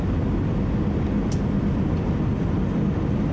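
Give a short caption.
Steady low rumble of a jet airliner's engines and airflow, heard inside the cabin over the wing during final approach and landing.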